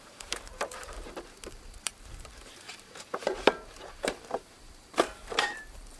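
Irregular knocks, clicks and scrapes of tools and wood being handled at an open fire, the loudest knocks about three and a half and five and a half seconds in.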